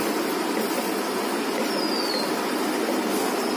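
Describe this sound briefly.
Steady low background noise with sparse faint clicks of fingers mixing rice and of chewing. A few faint, short, falling high chirps come at intervals over it.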